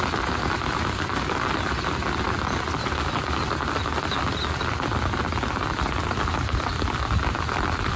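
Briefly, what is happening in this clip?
Heavy rain falling on an open umbrella overhead: a dense, steady patter of drops drumming on the fabric.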